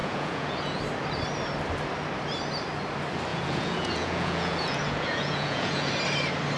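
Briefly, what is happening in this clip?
Many short, high bird chirps and calls scattered throughout, over a steady rushing background noise and a low steady hum.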